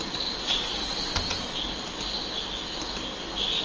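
A few faint, scattered computer keyboard keystrokes and mouse clicks, one a little louder about one and a half seconds in, over a steady high chirring of insects.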